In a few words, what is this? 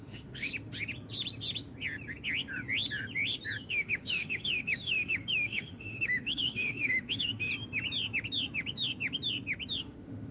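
blackbird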